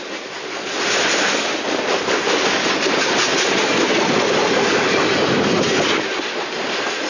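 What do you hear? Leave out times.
CSX freight train's tank cars and covered hoppers rolling past close by at speed, their wheels clattering over the rail joints in a steady loud rumble.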